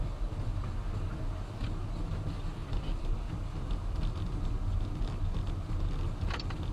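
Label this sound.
car interior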